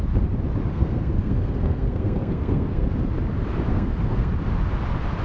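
Strong wind buffeting the microphone over the steady jet noise of a Boeing 747-400's four engines as the airliner rolls out after touchdown.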